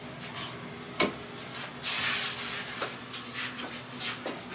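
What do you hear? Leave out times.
Metal shower fittings and tools being handled during assembly: scattered clicks, clinks and taps.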